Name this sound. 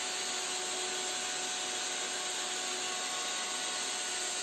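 router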